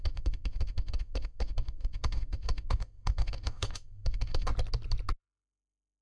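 Rapid typing on a computer keyboard, a quick run of key clicks with a few brief pauses, over a low hum. It cuts off abruptly near the end.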